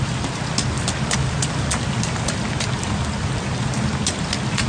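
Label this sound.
rain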